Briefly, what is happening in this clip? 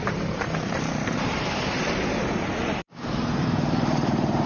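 Motorcycle and scooter engines running amid street traffic, with crowd voices in the background.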